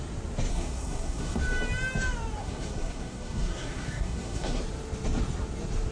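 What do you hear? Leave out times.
Passenger train rolling slowly out of a station: a low rumble with irregular clicks of wheels over rail joints and points.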